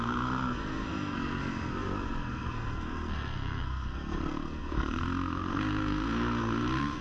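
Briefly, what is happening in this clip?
Husqvarna FC 450 motocross bike's single-cylinder four-stroke engine, heard from on the bike, revving up and dropping off over and over as it is ridden at speed.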